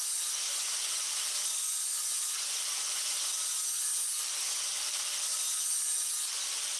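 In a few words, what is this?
angle grinder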